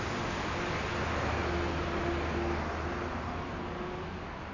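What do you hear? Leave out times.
Road traffic.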